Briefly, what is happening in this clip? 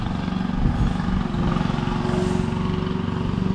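A motor running steadily with a low, even hum.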